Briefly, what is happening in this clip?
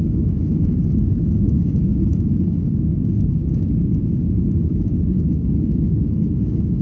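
Steady rumble inside the cabin of a Boeing 737-900 taxiing, its CFM56 jet engines running at low thrust.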